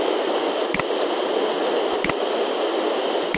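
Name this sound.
computer mouse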